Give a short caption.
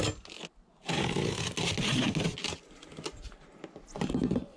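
Cardboard boxes and packing tape being cut with a kitchen knife and pulled open: bursts of scraping, rustling and tearing cardboard with sharp knocks.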